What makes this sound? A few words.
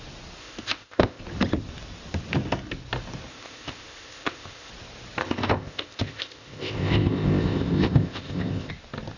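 skateboard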